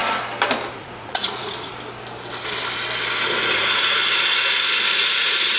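The hot water spout of a 2004 Rancilio Classe 8 two-group espresso machine dispensing into a stainless steel pitcher. A few clicks and knocks in the first second and a half, then from about two and a half seconds in a steady hiss of hot water and steam running into the pitcher.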